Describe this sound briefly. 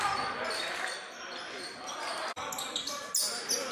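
A basketball bouncing on a gym's hardwood floor, with spectators' voices and shouts echoing around the hall.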